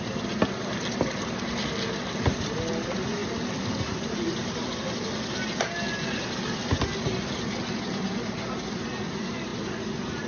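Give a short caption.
Chicken adobo sizzling in a frying pan while a wooden spatula stirs it, with a few sharp knocks of the spatula against the pan.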